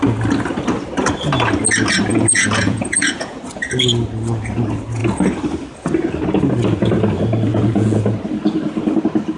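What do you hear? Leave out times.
A row of hand-spun Buddhist prayer wheels turning on their spindles, rattling and clicking as each is pushed round in turn. A low voice chants a repeated mantra over it in the first part.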